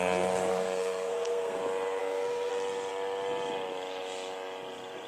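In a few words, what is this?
RC plane engine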